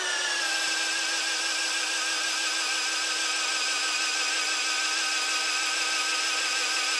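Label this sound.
cordless drill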